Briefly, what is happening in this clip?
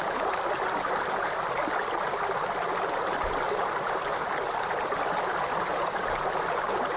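Steady rushing of fast-flowing river water, an even hiss that doesn't change.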